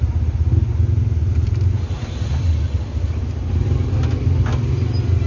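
A steady low rumble, with a short scraping rustle about halfway through and a couple of sharp clicks near the end as the metal cover of a window-type air conditioner is lifted and shifted by hand.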